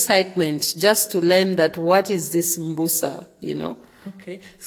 Wayi Wayi Gallery & Studio, Livingstone, Zambia - Agness Buya Yombwe describes “Musa Ceremony”...
… a bit later inside Wayi Wayi Gallery, Agness describes “Mbusa Ceremony”, an arranged re-staging of Agness’ and Laurence Bemba wedding (ubwinga), at once performance and research. The event initiated the artist-couple as well as many invited guests into the secret teachings of Mbusa, it married traditional women’s craft to the realm of contemporary arts and opened new channels of communication between indigenous culture, Art, ritual, performance, teaching, and life.
She then goes on to talk about how indigenous culture inspires her as a contemporary artist, and refers to a recording from Binga, I had played to her earlier which left a picture in her head… (it’s the recording with Luyando and Janet at BaTonga Museum about women’s initation among the Tonga people; you can find it here on the map...)
13 November 2012, 20:55